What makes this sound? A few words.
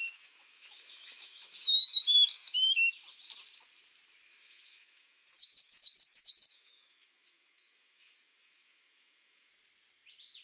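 songbird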